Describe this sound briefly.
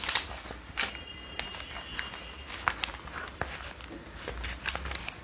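Pencils scratching on drawing paper and loose paper sheets rustling, heard as scattered short scratches and light taps over a faint low room hum.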